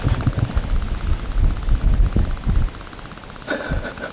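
Uneven low rumble and thumps inside a Ford pickup's cab, with a faint steady buzz; it settles quieter about three seconds in.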